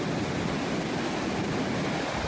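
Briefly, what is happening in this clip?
Ocean surf breaking and washing up the beach, a steady rush.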